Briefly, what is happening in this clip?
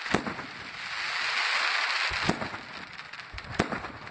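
Fireworks display.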